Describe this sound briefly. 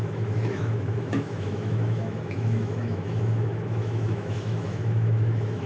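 Steady low background hum, swelling and fading slightly.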